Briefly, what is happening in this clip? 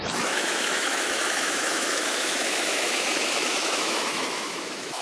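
Small shallow mountain stream running steadily over rocks and stones.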